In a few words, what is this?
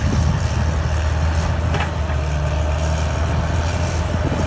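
bulldozer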